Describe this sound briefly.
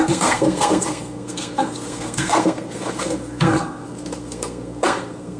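Seasoning shakers and spice containers being handled over a pot of pork bones: irregular clicks, taps and knocks as they are shaken, tapped and set down on the counter.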